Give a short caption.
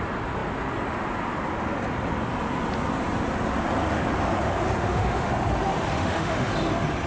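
Railway level crossing with its barriers down: the warning alarm sounds over a steady rumble of traffic and rail noise.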